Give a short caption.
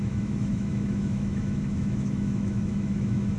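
Steady low drone inside the cabin of a Boeing 737-800 holding still on the ground.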